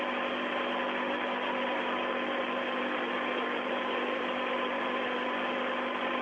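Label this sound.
radio static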